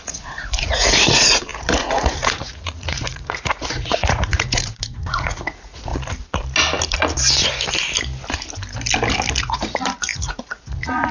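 Close-miked eating: chewing and biting on braised spicy chicken stew and rice, with a crunch now and then and many short clicks of chopsticks on the dishes.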